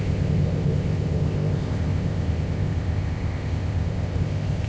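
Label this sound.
truck engine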